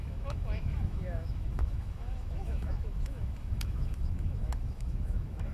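Wind buffeting the microphone in a steady low rumble, with faint voices in the distance and a few sharp taps.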